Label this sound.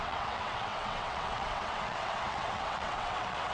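crowd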